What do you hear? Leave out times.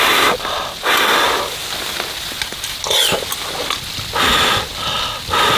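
A person repeatedly blowing on and slurping hot noodles in short breathy bursts, with now and then a sharp click of a metal utensil against the metal cook pot.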